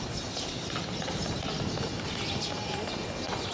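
Outdoor athletics stadium ambience: a steady background hiss with a few scattered, irregular sharp clicks and taps.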